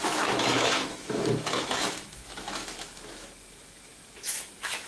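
Frying pan being handled on a ceramic hob: soft scraping noise in the first two seconds, then a few sharp knocks and clatters near the end as the pan is gripped by its handle and moved.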